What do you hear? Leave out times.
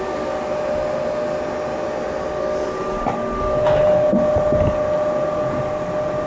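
Graphics-card cooling fans on an open-frame crypto-mining rig running steadily, a whir with a faint steady whine.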